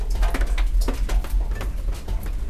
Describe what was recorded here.
A small storm is falling on an outhouse. It's not long, but in a few time there's a lot of rain. Drops clatter on a big plastic pane.